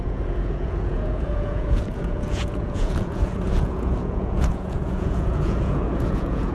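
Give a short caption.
Steady low rumble of road traffic, with a few short knocks and rustles of handling close by.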